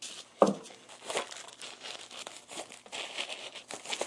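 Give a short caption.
Pink protective wrapping crinkling and rustling as a wrapped steel 1-2-3 block is unpacked by hand.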